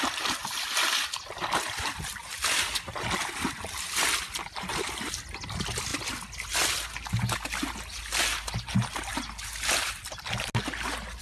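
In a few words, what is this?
mud splashing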